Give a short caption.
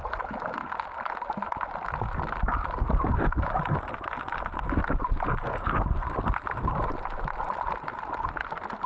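Water sloshing and gurgling close to the microphone, coming in irregular surges.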